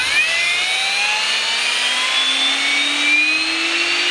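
Ryobi R18PDBL-0 18V brushless drill's motor running with no load in second speed, its whine climbing steadily in pitch for about five seconds. Right at the end it starts winding down: the drill cutting out mid-trigger, a fault the owner cannot explain.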